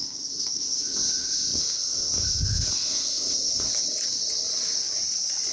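Steady high-pitched insect chorus, with one short low thump about two and a half seconds in.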